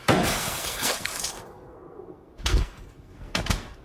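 Glass shattering: a sudden crash of breaking window glass, with shards falling away over about a second, as a police sniper's shot goes through the pane. A heavy thump follows near three seconds in, then two sharper knocks near the end.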